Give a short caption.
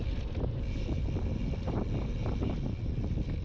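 Wind buffeting the microphone while a mountain bike is ridden at speed, with a steady low rumble and frequent sharp clicks and knocks.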